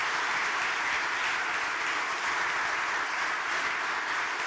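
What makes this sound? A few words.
audience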